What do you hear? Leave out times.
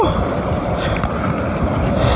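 Surf washing over shoreline rocks.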